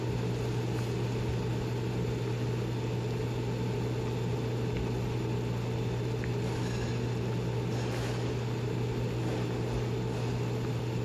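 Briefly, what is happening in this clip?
A pot of instant ramen boiling on a stove: a steady low machine hum with an even hiss over it, unchanging throughout.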